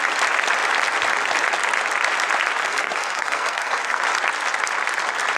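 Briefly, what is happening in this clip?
Audience applauding.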